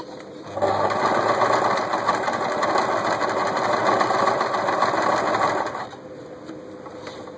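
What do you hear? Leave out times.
Janome Super Automatic 348 electric sewing machine stitching at speed through folded fabric.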